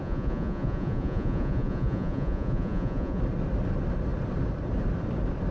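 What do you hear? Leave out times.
Semi truck's engine and road noise heard from inside the cab while cruising on the highway, a steady drone.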